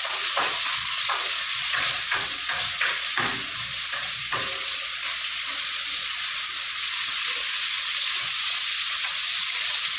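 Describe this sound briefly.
Vegetables sizzling in hot oil in a steel wok on a gas burner, stirred with a metal ladle that clinks and scrapes against the pan: the sauté stage of the dish.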